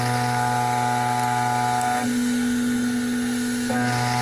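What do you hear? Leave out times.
CoroMill Plura HFSM solid carbide end mill side-milling a metal block on a CNC machining centre with a WaveForm toolpath.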